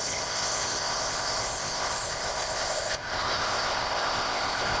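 Palmgren belt grinder grinding the teeth down on a worn-out steel file, a loud steady hiss of steel on the abrasive belt. About three seconds in the file is lifted off, the hiss cuts out sharply, and the belt and motor keep running.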